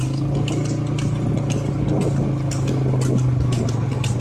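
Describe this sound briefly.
Motorcycle engine running steadily at low speed, with a rapid clatter of clicks and rattles from the buffalo cart on a paved road.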